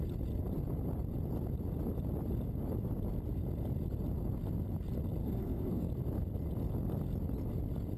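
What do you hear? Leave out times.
Steady low rumble of wind buffeting the microphone while cycling, mixed with bicycle tyres rolling on pavement.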